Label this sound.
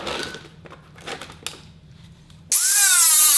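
angle grinder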